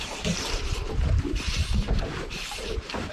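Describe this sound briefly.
Small waves lapping against the hull of a drifting boat, with wind noise on the microphone.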